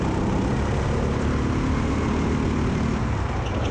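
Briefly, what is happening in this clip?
Go-kart's small petrol engine running hard through laps, its pitch repeatedly climbing as it revs up and dropping back off when the kart slows for the bends, with heavy low rumble throughout.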